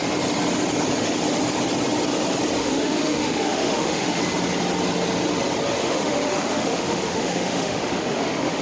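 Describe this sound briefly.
Forklifts running in a loading bay, over a steady mechanical hum.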